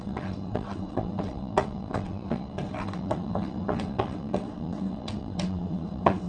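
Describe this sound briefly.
Cheesecake batter being stirred by hand in a metal mixing bowl: a whisk and spatula click and scrape irregularly against the bowl, with a few louder knocks. A steady low hum runs underneath.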